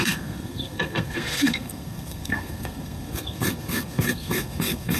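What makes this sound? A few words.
pencil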